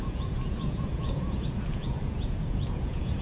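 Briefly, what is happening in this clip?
Birds calling.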